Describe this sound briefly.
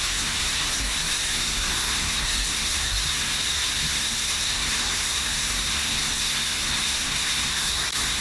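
Small waterfall splashing down a rock face: a steady, even hiss of falling water.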